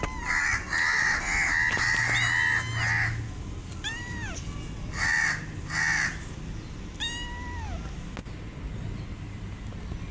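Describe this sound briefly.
Kitten mewing in short bouts of several calls, with quieter stretches between.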